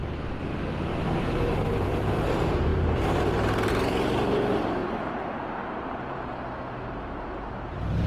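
Range Rover Sport SVR's supercharged V8 accelerating away in traffic, with a rising exhaust note loudest about two and a half to four and a half seconds in, and a second, shorter swell near the end.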